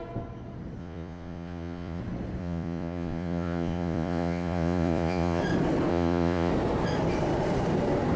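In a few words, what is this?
train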